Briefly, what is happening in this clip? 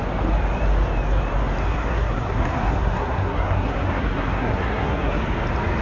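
Steady outdoor ambience of a waterfront promenade: a continuous low rumble under an even wash of noise, with no single event standing out.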